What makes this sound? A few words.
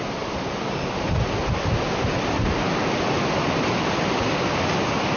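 ambient noise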